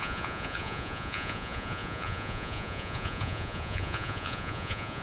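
Scattered sharp slaps of hands and forearms striking a beach volleyball during a rally, the loudest a little over two seconds in, over a faint, steady outdoor background.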